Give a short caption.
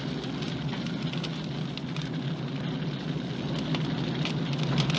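Fire crackling: a steady rushing noise dotted with scattered pops and crackles, growing gradually louder.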